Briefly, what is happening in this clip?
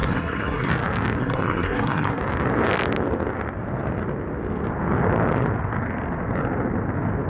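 Jet engine noise from a low-flying F-35A, its single Pratt & Whitney F135 turbofan a steady, heavy rumble as the gear-down jet passes and moves away.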